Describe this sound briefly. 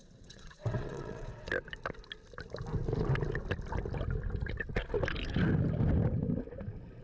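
Underwater sound through an action camera's housing: water rushing and gurgling around it as the diver swims, with scattered sharp clicks.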